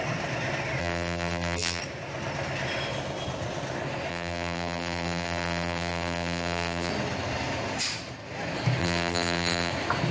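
Round screen printing machine (Taniya TI RS 50) running steadily through a print cycle on a drum, with a short sharp hiss about one and a half seconds in and another about seven and a half seconds in. A few knocks near the end as the printed drum is taken off.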